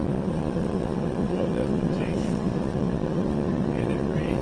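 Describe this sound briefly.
Steady road and engine noise of a vehicle driving at highway speed, heard from inside the cab, with faint voice-like sounds over it.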